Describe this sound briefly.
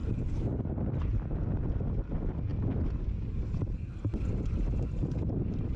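Wind rushing over a GoPro camera's microphone on a fast downhill mountain bike run, mixed with tyres rolling over dirt and rock and the bike rattling over rough ground.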